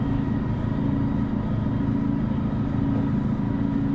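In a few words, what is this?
bus engine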